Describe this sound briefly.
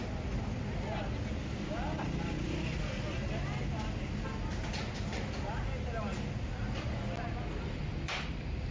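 Steady low mechanical hum with people talking in the background and a few light clicks.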